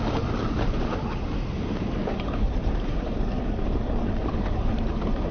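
Steady road noise and low engine hum of a vehicle being driven, with some wind noise.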